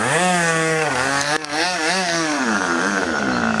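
Small model-aircraft engine with its propeller running at high revs, the pitch rising and falling several times as the throttle is worked, with a brief dip about one and a half seconds in.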